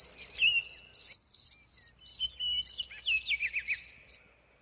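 Insects chirping in a steady run of high, evenly repeated pulses, with birds calling over them in short falling chirps. The sound stops about four seconds in.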